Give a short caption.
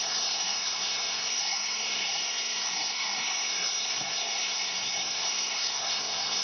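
CF-18 Hornet fighter's twin General Electric F404 turbofans idling: a steady, high-pitched jet whine.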